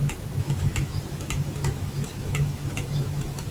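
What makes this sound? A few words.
stylus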